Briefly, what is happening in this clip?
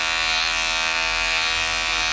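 Electric hair clipper buzzing steadily as it is run over a closely cropped head, the hum wavering slightly in pitch now and then.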